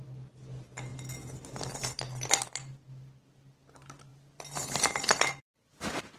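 Dry chunks of baked clay (multani mitti) being sorted by hand in a terracotta bowl: the hard pieces clink and scrape against each other and the bowl in irregular crackly bursts, under a low steady hum that cuts off about five and a half seconds in.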